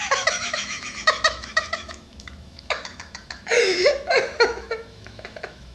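A man and a woman laughing together in breathy, pulsing fits that fade, swell again in the middle, then turn to stifled giggles muffled behind their hands.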